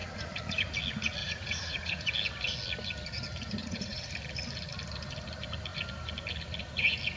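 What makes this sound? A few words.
bird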